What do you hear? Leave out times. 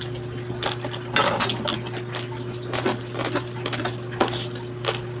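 Uncooked white rice grains crunching between the teeth in close-up chewing: a run of sharp, irregular crackles over a steady low hum.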